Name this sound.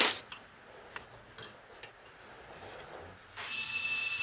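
electric motor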